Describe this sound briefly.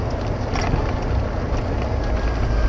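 A moving golf cart.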